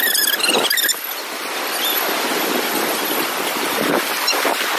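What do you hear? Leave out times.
Surf washing in over a sandy beach, a steady hiss of water that swells and eases.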